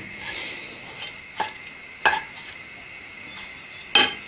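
A spatula knocking and tapping against a saucepan while stirring onions in broth: a few sharp, scattered knocks, the loudest about three and a half seconds in.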